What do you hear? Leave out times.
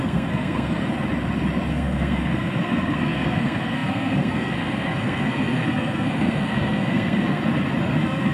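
Handheld gas torch on a butane canister burning steadily, a continuous flame hiss as it heats a sickle's tang until the metal glows red.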